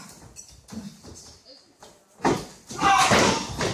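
A body hitting the wrestling ring's mat with a sudden loud slam a little past halfway, followed at once by spectators yelling. Lighter knocks on the ring come before it.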